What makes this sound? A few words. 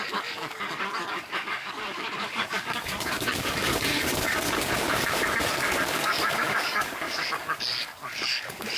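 duck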